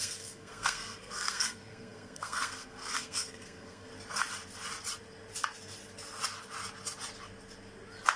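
Kitchen knife dicing a tomato on a wooden cutting board: faint, irregular taps of the blade on the board, about one or two a second, with one sharper chop about a second before the end.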